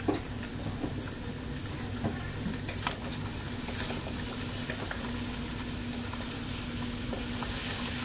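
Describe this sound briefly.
Carp tail pieces sizzling in hot oil in a wok as they are browned, stirred and turned with a wooden spatula that knocks against the pan now and then.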